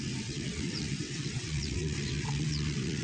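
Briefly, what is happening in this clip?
Outdoor ambience.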